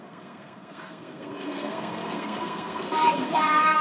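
A child's voice held on a steady, high-pitched sung note: faint at first, then loud for about the last second.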